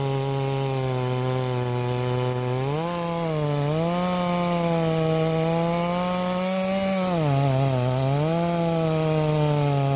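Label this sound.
chainsaw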